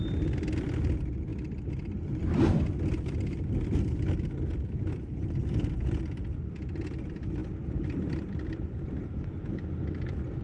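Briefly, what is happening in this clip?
Car driving over a rough desert dirt track, heard from inside the cabin: a steady low rumble of engine and tyres on gravel.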